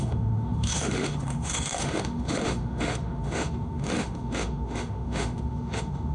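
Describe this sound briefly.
Close-up crunching and chewing of crispy fried snack pieces.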